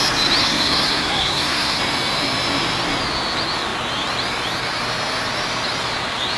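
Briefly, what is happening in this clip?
Holy Stone HS110 quadcopter's motors and propellers whining in flight, the pitch wavering up and down with the throttle.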